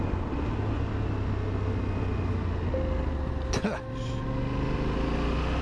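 Yamaha Ténéré 700's parallel-twin engine running at road speed with wind rush over an on-board camera, as the bike slows for a bend. A sharp click about three and a half seconds in, followed by a steadier, rising engine note.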